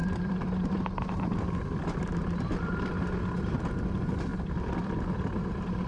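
Wiegand alpine coaster sled running fast along its stainless-steel tube rails: the wheels make a steady hum over a rumble, with scattered small rattles.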